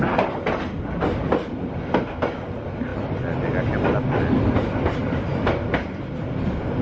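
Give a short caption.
Passenger train rolling slowly, a steady rumble from the carriage with irregular clacking of the wheels over the rail joints.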